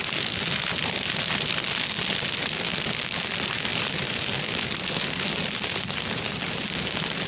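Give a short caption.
Dry broomsedge grass burning, a dense steady crackling full of sharp pops.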